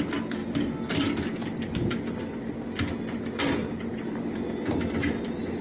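Scattered clicks and knocks of a GE Profile dishwasher's wire rack and its small fittings being handled and taken apart. The loudest knock comes about three and a half seconds in.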